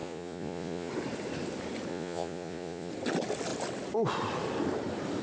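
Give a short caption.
Water lapping and wind on the microphone while a hooked black bass is played at the surface close to the bank.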